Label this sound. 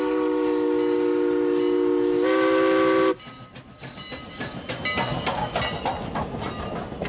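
steam train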